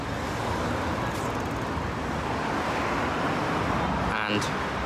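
Road traffic running steadily along the street, a passing vehicle growing gently louder towards the end.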